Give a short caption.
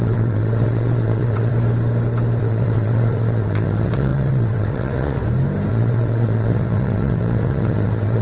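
Car engine and tyre noise heard from inside the cabin while driving on a snow-covered road: a steady low engine drone whose pitch dips briefly and recovers several times.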